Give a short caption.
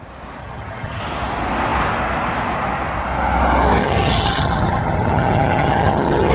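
Heavy trucks passing on a highway.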